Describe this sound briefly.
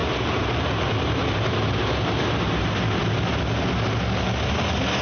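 A pack of dirt late model race cars' V8 engines running hard at racing speed.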